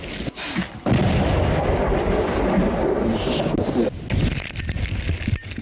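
Controlled demolition of a pile of unexploded artillery shells in a concrete pit. A sudden blast about a second in is followed by about three seconds of loud noise that then drops away, leaving scattered knocks.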